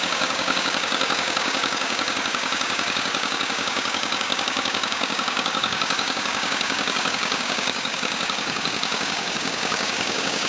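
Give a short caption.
1955 John Deere 40's two-cylinder engine idling steadily.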